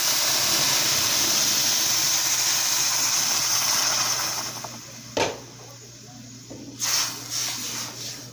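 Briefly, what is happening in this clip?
Water poured into a hot aluminium pot of rice sautéed in oil and garlic over a high flame, sizzling and hissing loudly.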